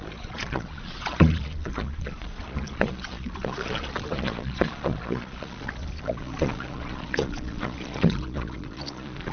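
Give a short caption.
Small waves lapping and slapping against the plastic hull of a kayak in irregular splashes, a few of them louder, over a steady rumble of wind on the microphone.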